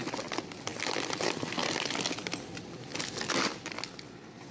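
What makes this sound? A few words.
plastic bag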